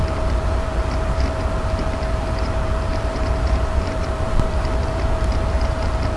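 Steady electrical hum with a constant whine from a PC microphone recording, and faint ticking a few times a second. There is a brief wobble in level about four seconds in.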